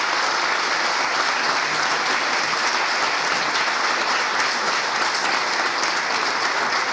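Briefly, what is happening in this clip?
Audience applauding steadily, a dense, even clapping that fills the hall.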